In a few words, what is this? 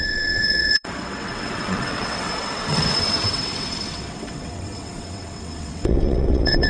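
car warning alarm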